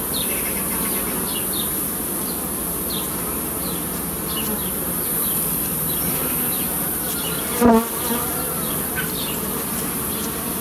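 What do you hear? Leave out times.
Carpathian honeybees buzzing steadily around an open hive, with faint small ticks.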